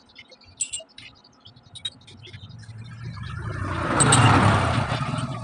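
A few light metallic clicks as small steel pieces are set onto a steel window-grill frame, then a motor vehicle's engine swells up and fades away as it passes. The engine is loudest about four seconds in.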